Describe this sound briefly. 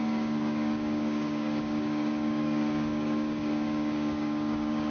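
Motorboat engine running steadily at towing speed, a constant drone with no change in pitch, over the rush of water from the hull and wake.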